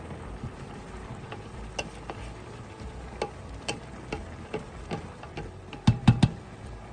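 Wooden spoon stirring boiled cumin rice in a metal pot, knocking against the pot at irregular moments, with the loudest knocks in a quick cluster about five and a half seconds in. Under it runs a steady sizzling hiss of the rice on the heat, boiled about 85% done with most of the water absorbed.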